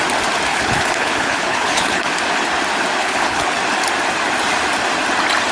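Small wood campfire crackling, with scattered sharp snaps over a steady rushing hiss.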